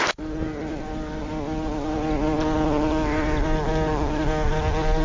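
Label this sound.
applause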